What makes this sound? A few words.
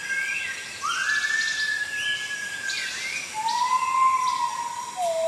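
animal call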